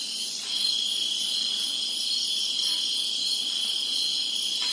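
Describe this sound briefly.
Night insect chorus of crickets and other insects.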